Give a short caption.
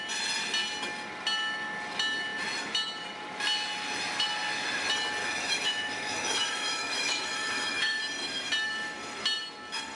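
Train running on jointed track, heard from aboard.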